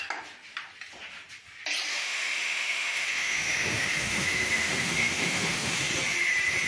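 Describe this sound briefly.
Light knocks and handling of steel pipe.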